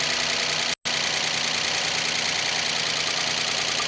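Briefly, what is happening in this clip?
Nissan VG33E V6 idling with its right-side valve cover off, so the exposed rocker arms and hydraulic lifters are heard directly as a loud, steady mechanical clatter. The engine runs as oil works up to the right-bank rockers and lifters.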